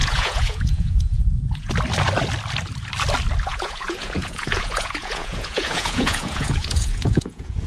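A hooked bass splashing and thrashing at the water's surface beside a kayak as it is scooped into a landing net, with water sloshing and irregular knocks and rattles of the net and gear against the kayak.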